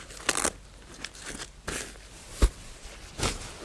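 1000D Cordura nylon backpack fabric and hook-and-loop flaps being handled: a series of short, separate rasps and rustles, with a dull knock about two and a half seconds in.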